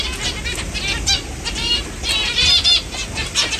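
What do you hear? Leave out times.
A mixed aviary flock of small finches and canaries chirping and twittering, with wings fluttering as birds fly between perches.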